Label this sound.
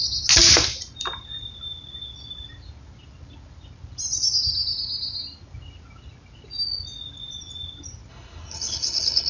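air gun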